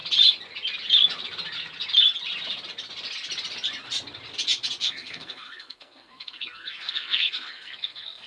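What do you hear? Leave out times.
A flock of budgerigars chattering and chirping without pause, a dense high warble of many short calls.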